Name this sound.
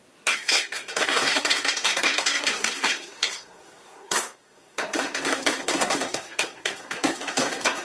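bonsai soil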